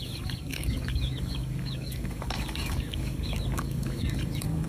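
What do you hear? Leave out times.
A dog chewing and crunching bones from a metal basin.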